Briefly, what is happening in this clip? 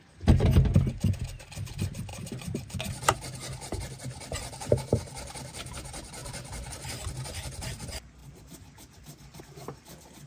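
Beetroot being grated on a metal box grater, a steady run of fast rasping strokes, mixed with a knife scraping the skin off carrots on a wooden board.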